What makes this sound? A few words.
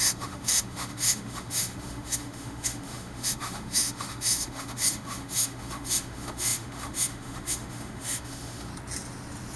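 scraper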